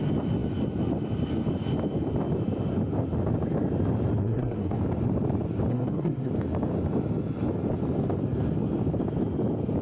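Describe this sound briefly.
Honda Activa 6G scooter riding at about 40 km/h: a steady rush of wind and road noise over its 110 cc single-cylinder engine.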